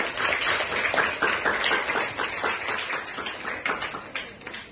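A room full of students clapping together, dense applause that thins out and dies away near the end.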